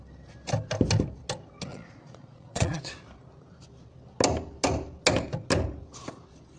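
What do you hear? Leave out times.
Metal hand tools clinking and knocking against a car's underbody and exhaust hanger: irregular clicks and knocks.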